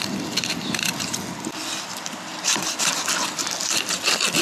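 Fillet knife cutting along a porgy's backbone on a plastic cutting board: irregular crackling clicks and scrapes as the blade works over the bones, busiest in the second half.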